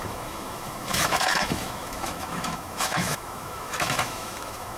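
Carded Hot Wheels cars in plastic blister packs being handled and set down: three short bouts of clicking and rattling, about a second in, about three seconds in and about four seconds in, the first the longest.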